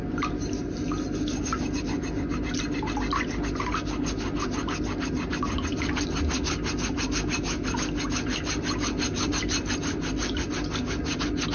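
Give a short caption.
Stainless steel foot file rubbing over the heel and sole of a foot in fast, continuous strokes, scraping off dry, flaky skin, over a low steady hum.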